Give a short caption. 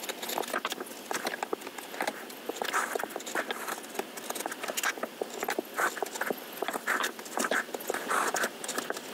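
Precision craft knife cutting paper on a self-healing cutting mat: many short, irregular scratching strokes as the blade drags through the paper in small cuts.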